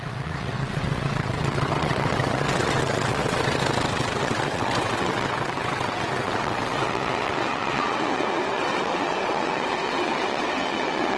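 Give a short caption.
A pair of Class 20 diesel locomotives, with English Electric eight-cylinder engines, work hard up a gradient; their low engine drone grows as they approach.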